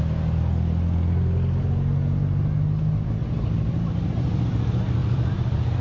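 A vehicle engine running steadily close by, heard as a low, steady hum.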